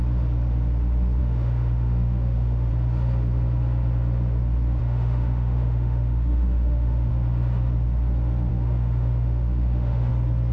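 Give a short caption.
1-litre stock car engine idling steadily, heard from inside the car's cabin.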